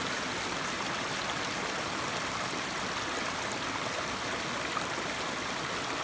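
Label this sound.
stream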